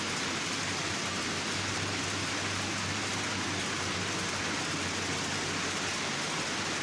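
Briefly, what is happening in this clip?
HO-scale model train of 40-foot ice-bunker reefer cars rolling along the layout track.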